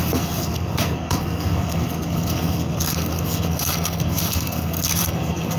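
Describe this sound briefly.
Sheets of newspaper being handled and torn: rustling, crinkling and tearing with many scattered crackles and a few louder clicks, over a steady low hum.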